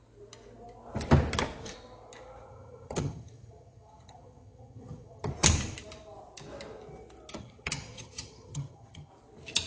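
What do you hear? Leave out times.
Metal engine parts and hand tools being handled on a bare motorcycle engine crankcase: several sharp knocks and clinks.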